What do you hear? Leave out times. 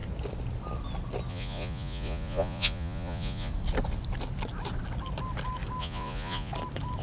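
A person chewing and crunching food during a mukbang meal.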